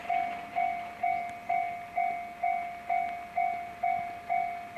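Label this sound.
crossing bell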